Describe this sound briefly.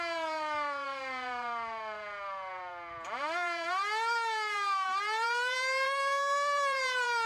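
Siren on a 1965 Ford F-500 fire truck being sounded in bursts.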